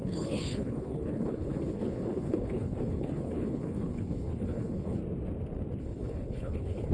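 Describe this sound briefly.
Wind buffeting the microphone: a steady, loud, rough low rumble.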